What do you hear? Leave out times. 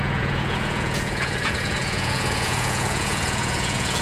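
Golf cart running along at a steady speed, a continuous low drone with rolling and wind noise over it.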